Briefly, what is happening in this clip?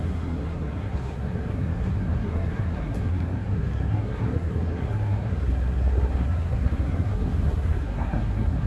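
Mercedes-Benz Citaro city bus under way.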